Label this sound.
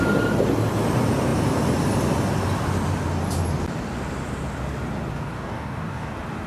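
tram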